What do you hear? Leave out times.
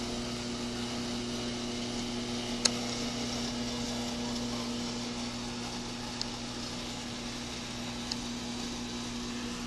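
Steady electric motor hum with a low drone from the A/C trainer and refrigerant recovery/recharge machine running.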